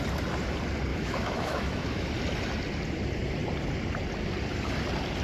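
Steady wind and sea-water noise in shallow coastal water, with a low rumble of wind on the microphone.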